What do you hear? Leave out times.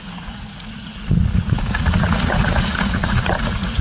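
Canyon Strive mountain bike rolling fast down a rocky, gravelly trail: tyres rumbling over loose stones and the bike rattling in many sharp clicks, with wind buffeting the action camera's microphone.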